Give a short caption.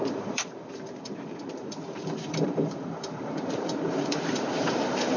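Road and engine noise inside the cabin of a car pulling away and driving slowly.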